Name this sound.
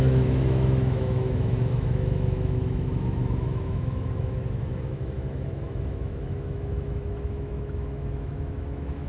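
motor vehicle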